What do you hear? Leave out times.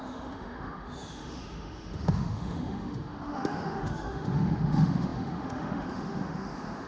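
Badminton play in a large reverberant sports hall: sharp irregular strikes of rackets on shuttlecocks and footfalls on the wooden court floor, with voices in the background.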